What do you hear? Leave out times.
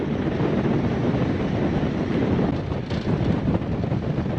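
Wind buffeting the microphone of a camera mounted outside a moving pickup truck, over the truck's low road rumble.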